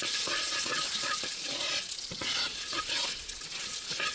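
Chopped cashew pieces roasting in ghee in a brass uruli, stirred with a wooden spatula. There is a steady sizzle with repeated scraping strokes of the spatula against the pan, easing off just before the end.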